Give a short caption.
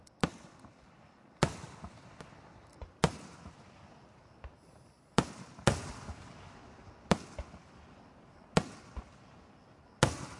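Aerial firework shells bursting overhead.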